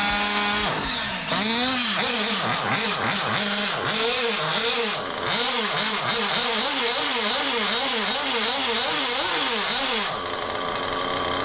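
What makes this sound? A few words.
nitro engine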